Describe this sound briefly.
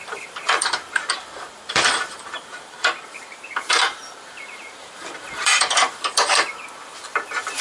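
Irregular metal clinks and clanks as a steel control arm is handled and set in a bench vise and the vise handle is worked, setting up to press in a control arm bushing.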